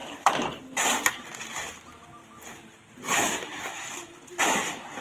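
Hand digging tools at work: a few sharp knocks of a hoe striking soil and brick rubble in the first second and a half, then two longer scraping rushes of a shovel dragged through gravel.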